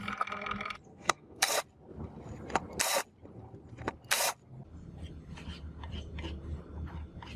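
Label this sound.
drill press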